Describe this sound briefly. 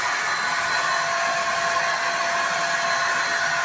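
Ingco handheld electric spray gun switching on suddenly and running steadily as it sprays paint: an even motor-and-air rush with a thin steady whine on top.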